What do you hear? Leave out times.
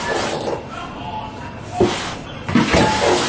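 Cardboard shipping box being opened by hand: packing tape picked at and torn from the seam, the flaps pulled up, and cardboard scraping and rubbing, in a string of short rips and rustles with a couple of longer tearing stretches.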